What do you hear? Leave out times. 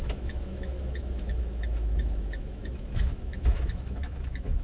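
Steady low engine and road rumble of a van driving on a wet road, heard from inside the cab.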